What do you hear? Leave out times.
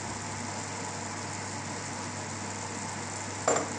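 Minced meat and bolognese sauce sizzling steadily in a frying pan while being stirred with a wooden spoon, the spoon knocking sharply against the pan a dozen or so times.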